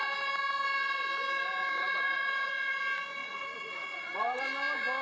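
A loud, steady horn-like tone held on one pitch, with voices shouting underneath that grow louder near the end.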